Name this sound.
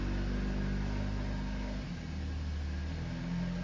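engine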